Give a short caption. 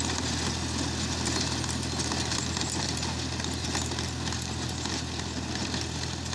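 Ghazi tractor's diesel engine running steadily under load as it drives a rotavator, with a hiss of the blades churning the soil.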